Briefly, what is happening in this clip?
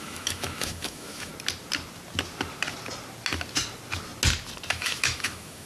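Utility knife blade shaving down the plastic hold-down tab at the base of a car battery.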